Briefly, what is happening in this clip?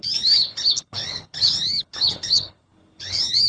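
Bird-lure recording of small birds' calls, sogon and kolibri ninja (a sunbird) together: rapid, high-pitched, excited chirping in quick arching notes.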